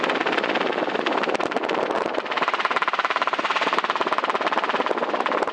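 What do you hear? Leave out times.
Light helicopter in flight heard from inside the cabin: steady engine and rotor noise with a rapid, regular chop from the main rotor blades.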